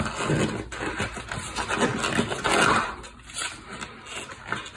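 Soft rubber of a non-belted RC drag-racing tire being flexed and worked by hand as a foam insert is pushed inside it: faint, uneven rubbing and scuffing, with one louder scuff about three seconds in.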